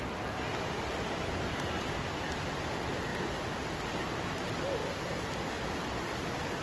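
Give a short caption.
Backstroke swimmers splashing through a race in a pool, heard as a steady, even wash of water noise.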